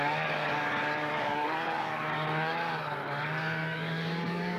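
Snowmobile engines running steadily, the pitch climbing slowly as the sleds pull away across the snow.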